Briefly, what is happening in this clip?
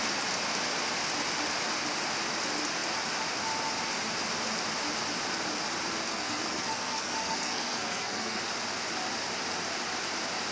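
Heavy spring rain falling steadily, a dense even hiss of downpour on the deck, foliage and yard.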